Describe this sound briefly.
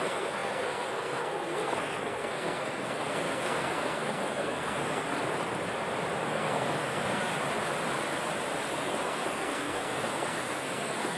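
Water rushing and churning down a white-water slide channel, close up and steady, with some wind on the microphone.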